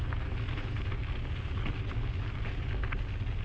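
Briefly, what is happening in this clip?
Mountain bike riding along a trail: the tyres give a steady crackling crunch over the path surface, with small rattles and a low wind rumble on the microphone throughout.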